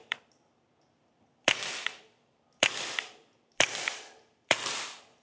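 Suppressed .22 LR pistol fire: a SIG P322 with a Dead Air Mask HD suppressor shooting Winchester Super Suppressed subsonic rounds, five shots about a second apart. Each shot is a sharp crack with a short decaying tail.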